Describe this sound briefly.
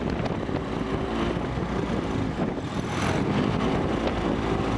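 A wheeled armoured vehicle's engine running as it drives, heard from on top of the vehicle.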